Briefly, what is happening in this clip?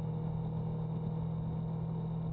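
Steady engine drone with road and wind noise from the vehicle carrying the camera at motorway speed.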